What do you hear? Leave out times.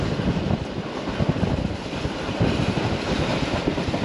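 Passenger train running at speed, about 110 km/h, heard from on board: its wheels clatter over the rail joints under a steady rushing noise.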